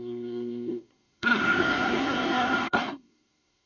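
Eastwood mini lathe running while machining a steel bar, in short edited clips: a steady motor hum for about the first second, then after a brief gap a louder run with a high whine that cuts off about three seconds in, and another loud run with the same whine starting just before the end.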